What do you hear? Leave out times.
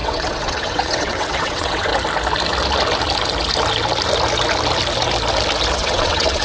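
Water trickling steadily from a waterfall filter into a small cement fish tank.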